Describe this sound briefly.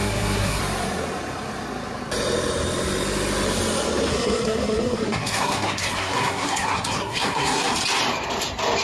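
Chevy Colorado's diesel engine pulling under load while towing a car-hauler trailer up a rock trail, its pitch and level changing from one edited shot to the next.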